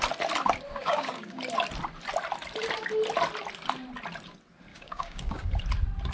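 Hands swishing cleaned fish around in a pot of water: irregular splashing and dripping, with a brief lull about four and a half seconds in.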